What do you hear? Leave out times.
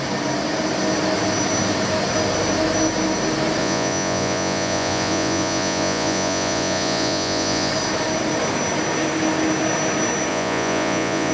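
Edale FL-3 narrow-web flexo label press running, a steady mechanical whirr with a high, constant whine from its drives and UV-curing and hot-air dryer units.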